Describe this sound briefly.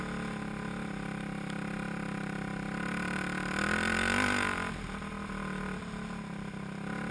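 Yamaha YFZ450 quad's single-cylinder four-stroke engine running under way, held steady for long stretches and revved up several times.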